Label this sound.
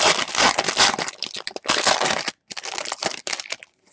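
foil wrapper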